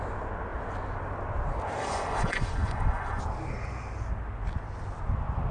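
A golf club swishing through a full swing and striking a ball off an artificial-turf hitting mat: a short rising whoosh, then a single sharp crack of impact just under two and a half seconds in.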